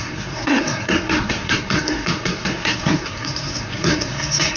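Fingertips patting and pressing a ball of bread dough flat on a floured marble countertop: a run of soft quick taps, about three or four a second.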